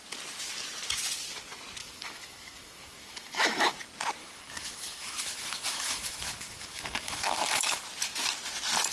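Short bursts of rustling and scraping, like material being handled or torn, in two main clusters: about three seconds in and again, louder, near the end, with a few single clicks between.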